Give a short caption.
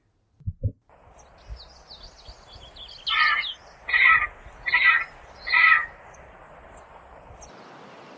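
Blue eared pheasant calling.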